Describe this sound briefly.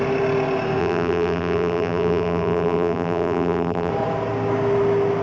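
Diesel engines of council street-cleaning machines running out of sight with a steady drone and one constant hum-tone.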